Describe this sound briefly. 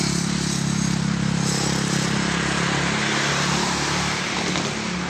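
Road traffic passing.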